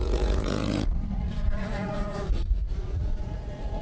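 Small 50cc two-stroke kids' motocross bike engines revving up and down on the track, the pitch rising and falling as the riders open and close the throttle.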